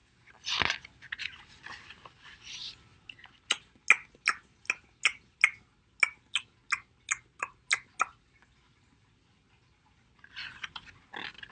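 A picture-book page turning with a papery rustle, then about a dozen quick, evenly spaced crunching clicks, two or three a second, chewing noises made with the mouth for a character eating. Another page turns near the end.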